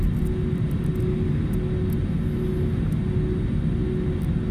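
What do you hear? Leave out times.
Cabin noise of a jet airliner taxiing on the ground: a steady low rumble with an even, pulsing hum above it.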